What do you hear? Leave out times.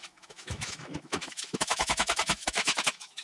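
Hand tools working on a Nissan RB25 R30A gearbox casing during teardown: scattered metal clinks, knocks and scrapes.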